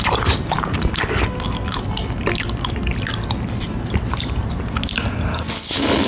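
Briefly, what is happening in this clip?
Close-miked eating of tteokbokki: chewing and mouth noises as chewy rice cakes, sausages and egg in thick spicy sauce are eaten, with light clicks of a wooden spoon and chopsticks against the plate.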